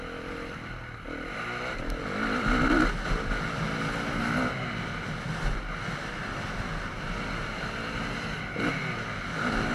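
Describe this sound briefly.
Motocross bike engine revving hard and backing off again and again as it is ridden over a dirt track, its pitch climbing and falling with each burst of throttle.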